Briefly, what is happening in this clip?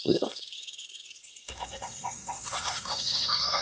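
Farmyard ambience of birds chirping.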